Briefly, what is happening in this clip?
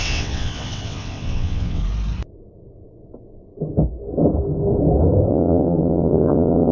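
RC drift car doing a burnout on asphalt.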